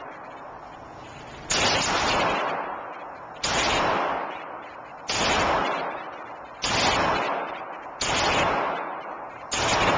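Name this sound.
gunshot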